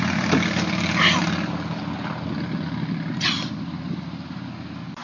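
Steady drone of a distant engine, slowly fading, then cutting off near the end, with a few faint knocks over it.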